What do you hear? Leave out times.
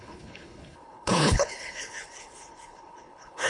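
A dog sniffing hard at a person's foot.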